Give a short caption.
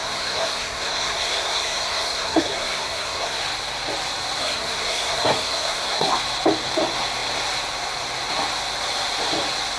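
Noodle and vegetable stir fry in chow mein sauce sizzling steadily in a JML Copper Stone frying pan, with occasional clicks of tongs against the pan as the food is turned.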